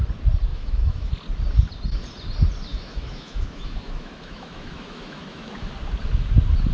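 Creek water running, with small birds chirping and intermittent low rumbles.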